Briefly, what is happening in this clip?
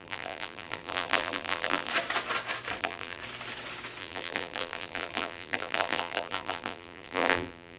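Canning and pickling salt poured from its cardboard box into a plastic storage container: a grainy, crackling hiss of falling salt that comes in spells and runs most steadily in the latter half.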